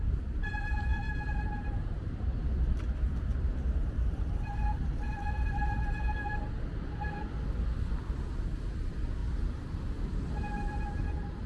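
A vehicle horn honking repeatedly, short toots and longer held blasts, over a steady low street rumble.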